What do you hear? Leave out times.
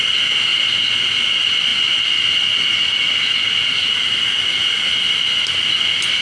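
Dense chorus of insects singing together, a steady high-pitched drone that never breaks, over a faint low hiss.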